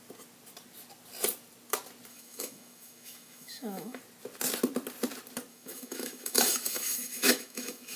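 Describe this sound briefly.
Hands handling the packaging inside an opened cardboard box.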